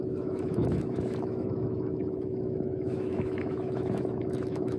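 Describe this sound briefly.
A sport fishing boat's engine running with a steady hum, with a few short clicks and knocks close by.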